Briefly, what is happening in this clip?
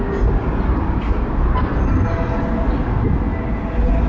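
Subway train running.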